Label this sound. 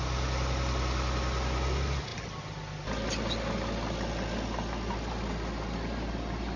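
diesel engine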